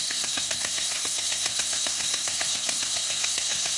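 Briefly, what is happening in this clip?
Old Ruston Hornsby stationary diesel engine running steadily with an even rhythmic beat, driving a band saw by a flat belt.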